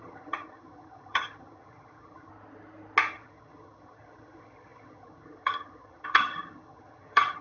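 Steel ladle clinking against a glass baking dish and a pan while thick custard is poured and spread: about seven sharp knocks at uneven intervals, two of them close together near the end, over a faint steady hum.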